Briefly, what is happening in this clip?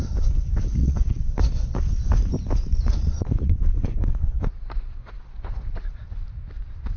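A runner's footsteps on a dirt forest trail, a quick, even beat of strides, over a low rumble of noise.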